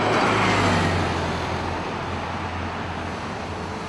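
Road traffic: a vehicle passes close by, loudest about half a second in, then a steady rumble of passing cars.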